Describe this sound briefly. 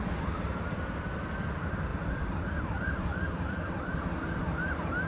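Emergency vehicle siren switching between a slow rising-and-falling wail and a fast repeated yelp, over a steady low train rumble.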